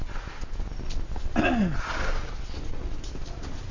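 Footsteps on a concrete floor and rumbling handling noise from a body-worn camera while walking, with many short clicks. About one and a half seconds in comes one short falling voice-like sound.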